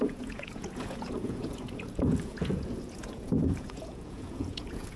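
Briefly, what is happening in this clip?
Kayak being paddled on a lake: quiet paddle strokes and splashing water, with occasional short knocks.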